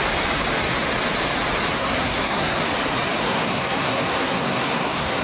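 Water cascading over rocks and pouring into a pool at the foot of a waterfall: a steady, full rush of falling water.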